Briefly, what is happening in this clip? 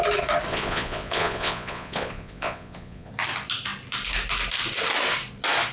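Crunchy Garidakia puffed snacks pouring from a plastic bag into a glass bowl.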